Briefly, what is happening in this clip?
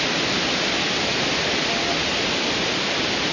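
Steady rush of strong wind, an even noise that holds level throughout.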